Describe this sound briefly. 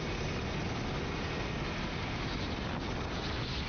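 Gasoline go-kart engine heard onboard while lapping, its pitch rising and falling as the kart speeds up and slows for corners.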